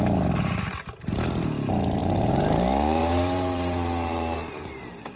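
Small two-stroke engine of a DMD3003 leaf-blowing unit running after a pull start. It revs up about one and a half seconds in, holds at high revs, then drops back to a lower, quieter run near the end.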